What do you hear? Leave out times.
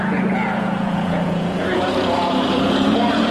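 Figure-eight race cars' engines running hard around the track, their pitch rising and falling as the drivers get on and off the throttle, with tires squealing and skidding through the turns.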